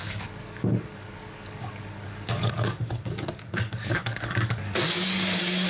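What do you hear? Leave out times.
Ingredients being handled and spooned into a plastic blender cup: scattered taps, clinks and rustles over a steady low hum.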